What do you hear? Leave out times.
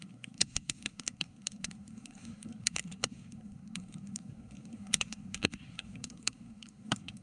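Split-log wood campfire crackling.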